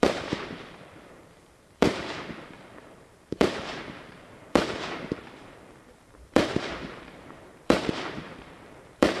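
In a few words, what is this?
fireworks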